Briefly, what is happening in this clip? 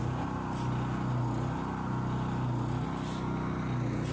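The small engine of a GDHM21 slipform concrete curb machine runs steadily as the machine extrudes a curb.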